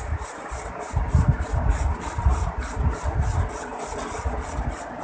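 Rice-flour bottle-gourd fritters deep-frying in hot oil: a faint, steady sizzle with fine crackling, and a few soft low bumps.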